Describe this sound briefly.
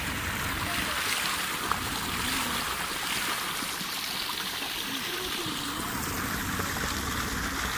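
Small mountain stream running and trickling over rocks, a steady rush of water.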